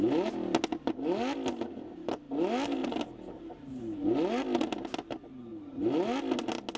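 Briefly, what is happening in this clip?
Lamborghini Huracán LP610-4's naturally aspirated V10 being free-revved through an Fi Exhaust valvetronic catback exhaust.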